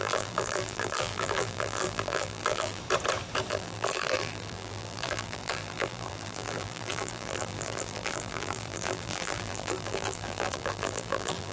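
Hand screwdriver turning a screw into a lightbar module's mounting flange: a run of faint, quick small clicks. There is a louder scrape about four seconds in, then lighter clicking.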